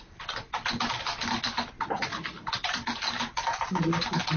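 Rapid typing on a computer keyboard: a quick, uneven run of keystrokes with short pauses, picked up by a video-call microphone.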